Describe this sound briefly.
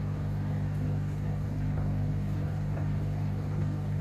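Aquarium running steadily: a constant low hum from the tank's equipment, with water bubbling where a stream of bubbles breaks the surface.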